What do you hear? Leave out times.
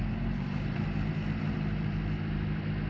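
Small off-road 4x4's engine pulling steadily at held revs as it crawls up a loose, stony slope.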